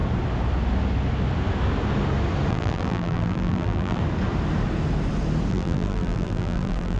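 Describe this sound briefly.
Steady road traffic from a busy street below, a constant rumble of engines and tyres.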